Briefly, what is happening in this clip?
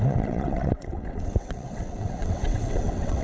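Underwater sound picked up by a camera in its housing during a scuba dive: a steady low rumble of moving water.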